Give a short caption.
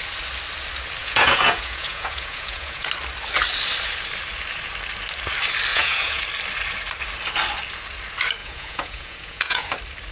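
Cauliflower florets and tomato sizzling as they fry in oil in a pan, with a metal spatula clicking and scraping against the pan a dozen or so times.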